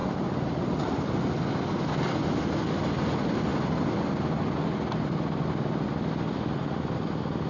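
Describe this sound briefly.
Ocean surf washing and breaking steadily, with wind on the microphone.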